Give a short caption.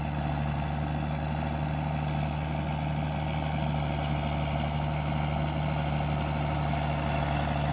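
Ford TW25's six-cylinder turbo diesel running steadily under ploughing load through a straight-pipe exhaust, pulling a four-furrow plough; it grows a little louder as the tractor draws nearer.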